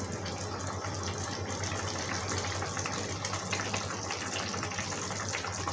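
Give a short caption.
Okra gravy simmering in a steel kadai, a steady crackling bubble of many small pops over a low hum.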